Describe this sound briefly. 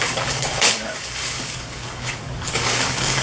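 Clear plastic bag crinkling as a small toy figure is pulled out of it.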